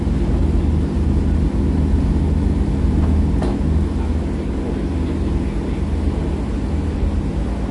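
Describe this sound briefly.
Cabin noise inside a moving Class 144 Pacer diesel railbus: the steady drone of its underfloor diesel engine over the rumble of the wheels on the track.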